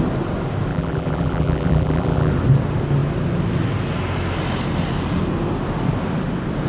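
Motorcycle engine running steadily while under way, with road and wind noise.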